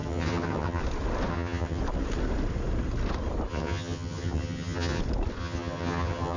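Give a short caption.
Wind buffeting the microphone on a mountain bike descending a dirt bike-park trail at speed. The tyres roll over the dirt, with frequent knocks and rattles from the bike throughout.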